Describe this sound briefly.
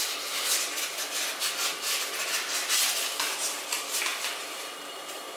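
A stiff rolled paper message being unrolled and straightened by hand.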